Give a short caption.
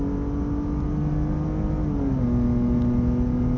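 2016 Ford F-150 pickup engine at full throttle, heard from inside the cab during a high-speed acceleration run.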